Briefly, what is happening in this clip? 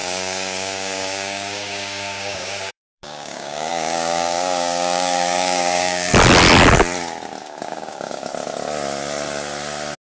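Small two-stroke moped engine buzzing, its pitch gliding up and down as the revs rise and fall, and growing louder as the moped approaches.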